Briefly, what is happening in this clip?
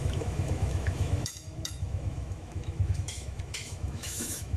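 Light clinks and taps of a spoon and fingers against plates as a meal is eaten, over a steady low background hum.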